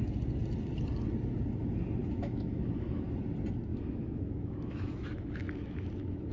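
A steady low rumble, easing off slightly, with a few faint clicks in the second half.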